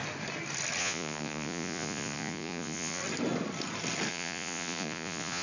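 Demolition derby cars' engines running in the arena, mixed with the chatter of the crowd in the stands.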